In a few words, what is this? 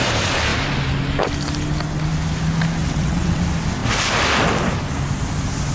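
firecracker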